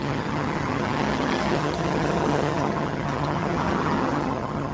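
Steady road traffic noise from a nearby road, an even rush that swells a little in the middle.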